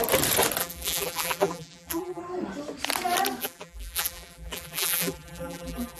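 Clear plastic packaging crinkling and rustling in quick crackles as packaged items are picked up and handled on a shelf.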